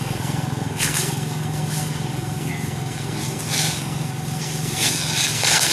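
Dry leaf litter rustling and crackling in short bursts, loudest and most frequent near the end, over a steady low hum.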